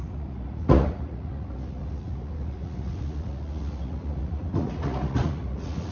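Items being handled in an open refrigerator: one sharp knock about half a second in, then a short cluster of knocks and rattles around four and a half seconds in, over a steady low hum.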